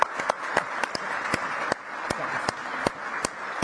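Audience applauding: a dense patter of many hands, with a few nearby claps standing out sharply about three times a second.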